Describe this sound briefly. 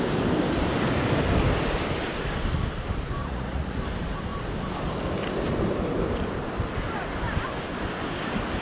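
Surf washing up and draining back over wet sand, with wind buffeting the microphone.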